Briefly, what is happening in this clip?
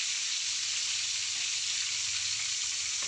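Whole threadfin bream (bisugo) sizzling in hot oil in a frying pan: a loud, steady frying hiss.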